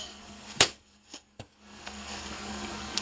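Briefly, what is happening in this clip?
MIG welding arc crackling and sizzling steadily as a bead is run on steel tube.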